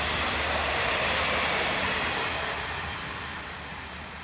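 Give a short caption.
Diesel multiple-unit express train passing at speed.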